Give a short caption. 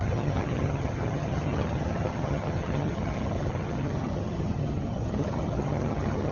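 A helicopter running, heard from inside the cabin as a steady noise with a strong low hum.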